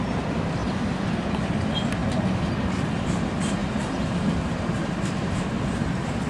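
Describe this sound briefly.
Loaded steel coil freight cars rolling past on steel wheels, a steady rumble and rattle of wheels on rail.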